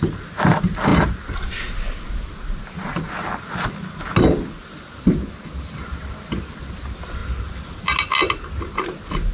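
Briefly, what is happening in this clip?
A tractor's front wheel being bolted back onto its hub: scattered metal clinks and knocks from handling the wheel and lug nuts.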